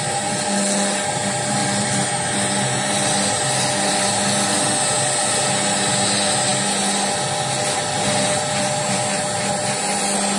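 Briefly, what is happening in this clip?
Wood CNC router at work: the spindle's steady high whine over the noise of the bit cutting wood.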